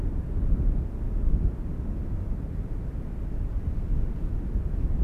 芳苑鄉, Changhua County - The sound of the wind
The sound of the wind, Cold weather, Birds sound, Windy
Zoom H6 MS+Rode NT4
Fangyuan Township, 芳苑海堤, 8 March 2014